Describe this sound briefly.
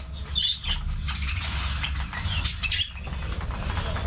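A flock of budgerigars chirping and chattering in short high calls, with rustling and wing flutters close by over a steady low rumble.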